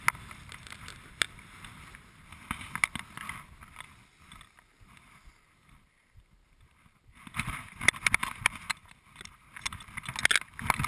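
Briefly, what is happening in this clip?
Snowboard sliding and scraping over packed snow, with wind rushing over the camera's microphone.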